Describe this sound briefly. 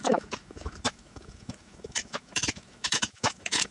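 Stuffed bell peppers being packed into a cooking pot.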